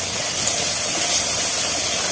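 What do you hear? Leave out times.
Bread-crumb-coated potato rings (aloo bread chops) frying in hot oil in a pan.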